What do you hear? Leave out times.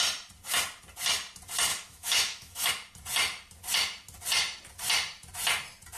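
Chef's knife slicing raw peeled potatoes on a hard cutting board.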